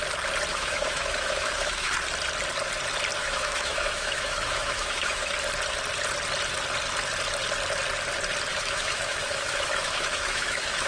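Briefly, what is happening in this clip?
Steady rain falling, heard as an even hiss through a trail camera's microphone.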